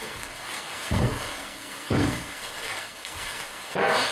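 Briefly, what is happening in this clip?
A handful of separate, irregularly spaced thumps and knocks.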